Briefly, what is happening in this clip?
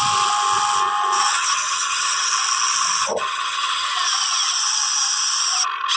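Whine of the small electric motors and gearboxes of a Huina 580 RC excavator, running in steady spells that stop short now and then. Scattered low scraping rumbles come through as it works.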